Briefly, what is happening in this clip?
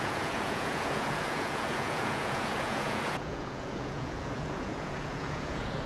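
Mountain stream water running and splashing over rocks in a steady rush.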